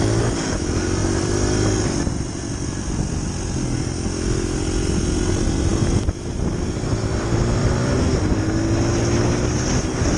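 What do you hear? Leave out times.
Honda CRF100F dirt bike's small four-stroke single-cylinder engine running under throttle, its revs repeatedly climbing and dropping back.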